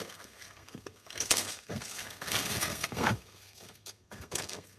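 Irregular rustling and crinkling, with a sharper crackle about one and a half seconds in and a longer spell of rustling around the middle.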